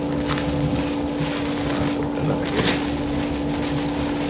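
Plastic packaging crinkling and rustling in irregular bursts as a set of wooden signs is unwrapped by hand, with a louder crackle about two and a half seconds in. A steady low hum runs underneath.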